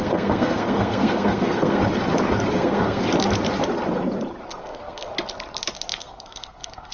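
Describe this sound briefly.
Water running in a Far washing machine, with a steady electric hum and a few sharp clicks.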